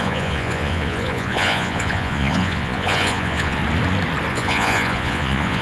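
Water sloshing and splashing around a swimming Staffordshire Bull Terrier, with a short swish about every second and a half over a steady low rumble.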